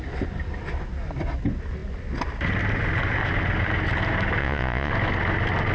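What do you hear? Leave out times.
Knocks, bumps and rustling as a wakeboard with its bindings is handled and lifted out of a car's boot, picked up close inside the boot.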